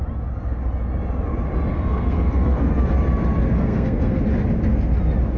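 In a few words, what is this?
freight train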